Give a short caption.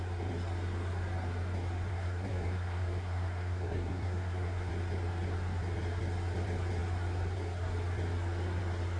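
Borewell drilling rig and its air compressor running steadily.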